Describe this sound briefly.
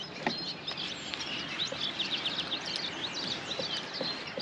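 Outdoor ambience by the water: wildlife calling in short chirps, over a steady background hiss, with scattered small clicks.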